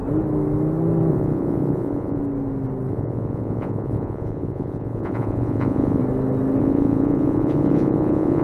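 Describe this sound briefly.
Ford Focus ST track car's engine heard from inside the cabin on track. Its note climbs steadily under acceleration and is loudest at the top of each pull.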